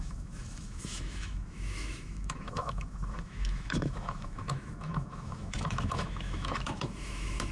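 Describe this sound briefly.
Hand socket ratchet clicking in irregular spells as it turns a bolt on a car seat rail, with metallic clinks of the socket and tool against the rail.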